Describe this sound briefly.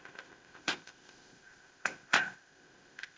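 Sharp clicks of a custom PC front panel's switches being worked: a key switch, a flip-cover toggle switch and toggle switches, about a dozen clicks in all.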